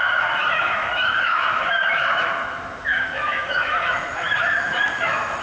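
A chorus of many animal calls, overlapping without a break.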